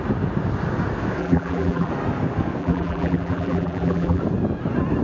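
Wind buffeting the microphone in a steady low rumble, over the wash of ocean surf.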